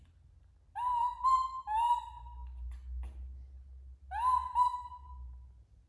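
Newborn baby monkey giving high, clear coo calls, each sliding up and then holding steady. There are three in quick succession about a second in, then two more near the end: the infant calling for its mother.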